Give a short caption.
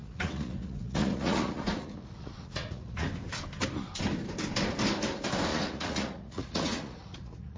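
Metal clunks, scrapes and rattles of a glass-top electric stove being tipped, lifted and shifted by hand.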